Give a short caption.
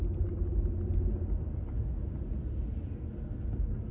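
Car engine and road noise heard from inside the cabin while driving: a steady low rumble.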